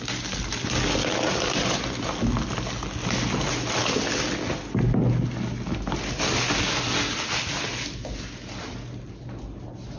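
Thin plastic shrink wrap crinkling and rustling as it is handled, with scattered light clicks and a soft thump about five seconds in. It dies away after about eight seconds.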